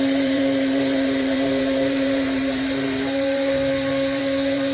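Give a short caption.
DIY CNC router spindle running at a steady whine while a 3 mm end mill cuts slots into an aluminium heat sink block.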